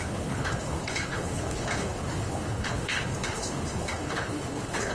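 Rainwater dripping onto a hard surface: light, irregular ticks about three a second, with one louder tap about three seconds in.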